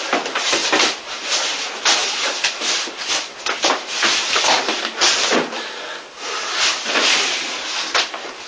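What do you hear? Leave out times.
Hands and forearms slapping and brushing against each other in wing chun chi sao (sticky hands) sparring.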